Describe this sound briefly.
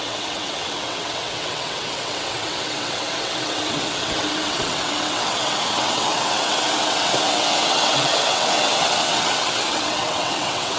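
Ruwac walk-behind industrial vacuum running steadily with its 32-inch floor sweep head, picking up silica dust from a concrete floor: a steady rush of air over a constant hum.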